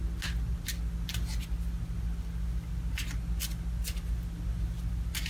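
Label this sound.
clicks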